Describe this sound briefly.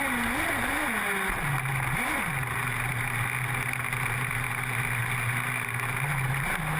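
Small two-stroke engine of a radio-controlled car, heard close up from on board, revving up and falling back again and again with short steady stretches at part throttle.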